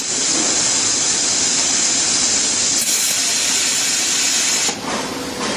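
Air-operated single-head piston liquid filler running a fill stroke into a plastic bottle: a steady hiss that starts just after the beginning and cuts off sharply about four and a half seconds in, as the fill ends.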